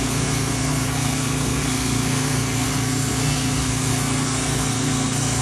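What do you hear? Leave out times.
Engine-driven air compressor running steadily to blow out an underground lawn sprinkler system for winter, with a steady hiss of air and mist from a sprinkler head.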